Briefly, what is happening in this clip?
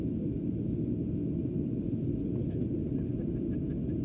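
Cabin noise inside a Ryanair Boeing 737-800 on descent: loud, steady engine and airflow noise.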